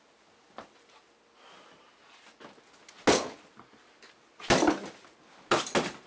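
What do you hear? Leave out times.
Boxing gloves punching a UFC heavy bag.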